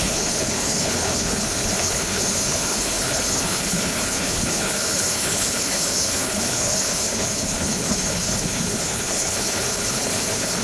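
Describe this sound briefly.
Food sizzling steadily in a hot pan.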